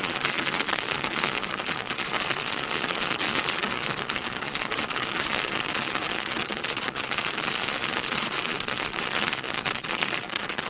Soundscapes > Nature
Sound of rain and hail from inside a parked minivan. Zoom H4N Silver Jack, Colorado